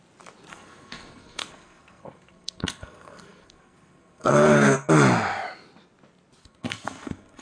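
A man clears his throat loudly in two pushes about four seconds in, in reaction to a mouthful of very sour cake. Faint clicks and taps of utensils on the cake come before and after.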